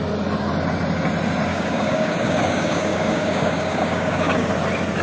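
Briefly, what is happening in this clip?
Diesel engine of a Hitachi hydraulic excavator running steadily as it works.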